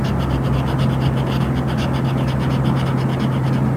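Blue felt-tip marker scratching faintly on paper in quick, repeated short strokes as it colours in, over a low steady hum.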